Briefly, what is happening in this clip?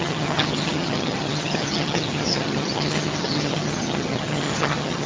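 Hoofbeats of a black Tennessee Walking Horse mare gaiting under a rider on arena sand, with small birds chirping.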